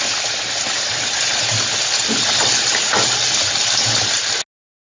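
Chicken gizzard and potato stew simmering in a frying pan on a gas stove: a steady hiss with a couple of small pops, cutting off suddenly about four and a half seconds in.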